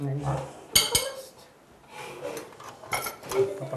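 Cutlery and dishes clinking at a table: a few sharp clinks about a second in and again around three seconds, with soft voices between.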